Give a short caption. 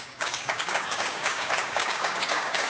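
Audience applauding.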